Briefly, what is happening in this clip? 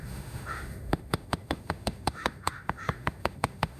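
A crow caws a few times.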